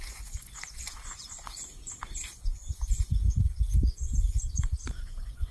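Birds calling and chirping in short, high notes, with a run of low thuds and rumbles from about two and a half to five seconds in.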